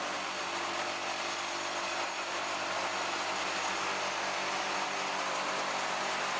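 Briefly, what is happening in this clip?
ZYCL 230 screw-and-plastic-anchor assembly machine running, its vibratory bowl feeders full of long M10 x 230 mm screws and anchors rattling. A steady, dense mechanical noise with a constant hum beneath.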